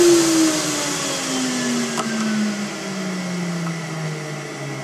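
Vacuum table's pump switched off and winding down: its whine slides steadily lower in pitch and fades as the motor coasts to a stop, meaning the vacuum hold on the workpiece is being released. A light click sounds about two seconds in.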